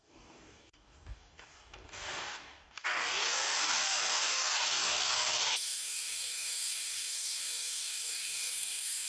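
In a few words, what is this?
angle grinder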